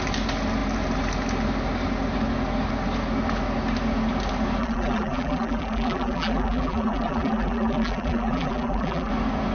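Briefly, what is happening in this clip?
Engines of tree-removal machinery running steadily.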